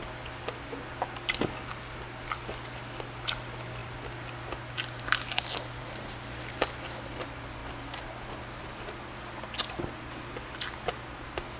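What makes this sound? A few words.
chewing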